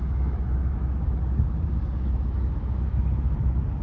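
Nordhavn 43 trawler's diesel engine running, a steady low rumble heard from on deck.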